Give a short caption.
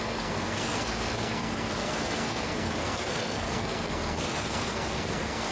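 Steady, evenly pulsing noise with a constant low hum, as of machinery in a factory hall.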